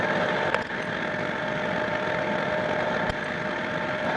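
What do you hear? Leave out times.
Metal lathe running steadily with a constant mechanical hum, turning a repaired planer shaft.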